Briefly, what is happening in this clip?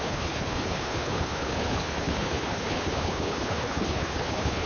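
Irrigation water pouring over the concrete notched weirs of a flow-dividing works and splashing into the channel below: a steady rush of falling water.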